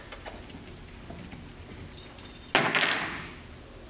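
A sudden loud clatter about three-quarters of the way in, two quick strikes that ring out and fade within about a second. It is a noise distraction in a puppy aptitude evaluation, testing the puppy's sensitivity to a sudden sound.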